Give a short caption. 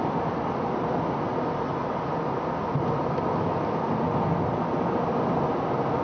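Steady running noise of a vehicle in motion: an even rumble and hiss that holds at one level throughout.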